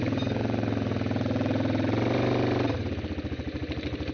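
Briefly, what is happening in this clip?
Yamaha Grizzly 450 ATV engine running on the throttle.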